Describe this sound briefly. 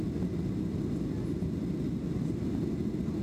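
Steady, low cabin roar of a Boeing 737-400 on final approach with flaps extended: engine and airflow noise heard inside the cabin. It holds even throughout.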